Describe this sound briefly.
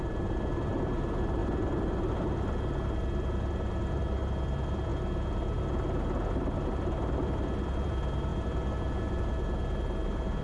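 Airbus H125 (Esquilo B3e) helicopter in flight: the steady whine of its Arriel 2D turboshaft engine over the low, dense drone of the rotors, holding even throughout.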